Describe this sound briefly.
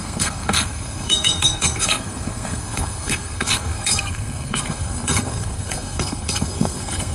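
A thin metal spatula scrapes and taps against a miniature wok, with many sharp clicks, as food stir-fries over a steady sizzle.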